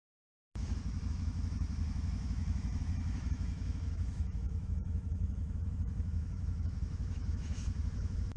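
Silence for the first second, then a Can-Am ATV engine running steadily close to the microphone, cut off briefly near the end before running again.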